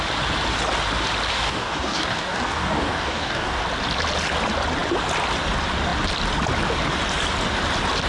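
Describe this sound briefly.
River in flood rushing and splashing around a packraft, with brief splashes now and then. A low wind rumble on the microphone runs underneath.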